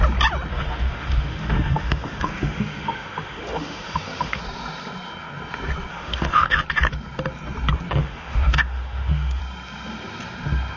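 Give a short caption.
Underwater scuba dive sound.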